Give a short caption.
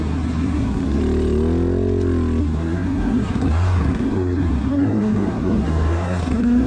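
GasGas EC300 TBI two-stroke enduro motorcycle engine being ridden, its pitch rising and falling constantly with the throttle.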